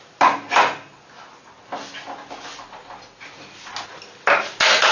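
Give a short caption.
Steel bar clamps being set against wood.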